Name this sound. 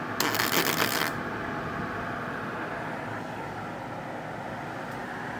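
welding arc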